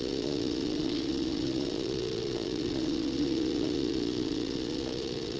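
A steady hum of several close, level tones from a small motor or electrical device running, unchanging throughout.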